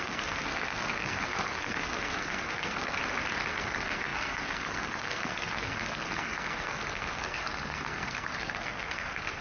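Crowd applauding: dense, steady clapping that slowly dies down near the end.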